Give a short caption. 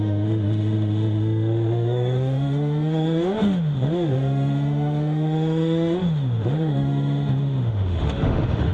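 Legends race car's motorcycle-derived engine at racing speed, heard from inside the cockpit. The revs keep climbing and falling through shifts and corners.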